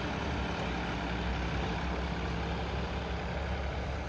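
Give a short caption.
Tractor diesel engine running steadily.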